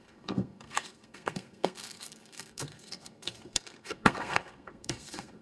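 Cardboard box and its cardboard insert being handled and rustled, with scattered light clicks and taps as the filter and packaging are lifted out; one sharper click a little past three and a half seconds in.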